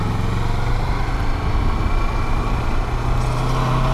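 Motorcycle engine running at a steady speed while riding, its pitch holding level, over a continuous rushing wind noise.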